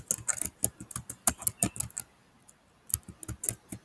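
Typing on a computer keyboard: a quick run of keystroke clicks, a pause of under a second about two seconds in, then another run of keystrokes.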